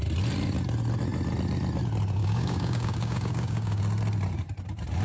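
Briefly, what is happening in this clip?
Supercharged 6-litre Chevrolet big-block V8 revving.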